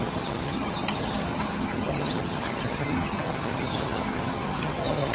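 Open-air ambience: small birds chirping, with faint voices rising and falling in the background and a couple of sharp clicks.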